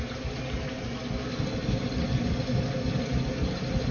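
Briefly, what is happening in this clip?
Steady rush of running water from an open hot-water tap, with a low steady hum underneath, while the gas combi boiler is lit on hot-water demand.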